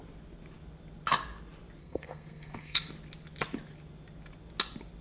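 Close-miked drinking sounds: a man gulping down a small shot cup of drink and a boy sipping through a straw, heard as a few short swallows, sips and lip smacks, the loudest about one and a half seconds in.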